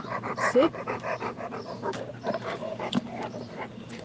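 Yellow Labrador retriever panting quickly and evenly, about six breaths a second.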